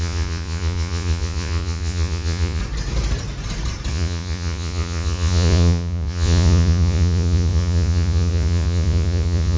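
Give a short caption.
Cobra roadster's V8 engine running after a cold start.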